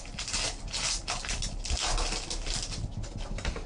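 Foil trading-card pack wrapper crinkling and rustling in the hands as the pack is opened and the cards are slid out, with a louder crackle about two seconds in.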